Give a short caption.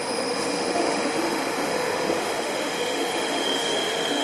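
Queensland Rail electric Tilt Train rolling slowly past the platform as it arrives.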